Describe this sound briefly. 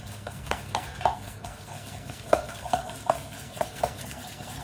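A thick mascarpone cream being stirred smooth in a stainless steel bowl, the utensil scraping and clinking irregularly against the ringing metal. A steady low hum runs underneath.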